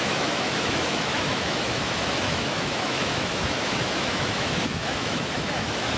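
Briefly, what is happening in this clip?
Waterfall cascading over rock ledges.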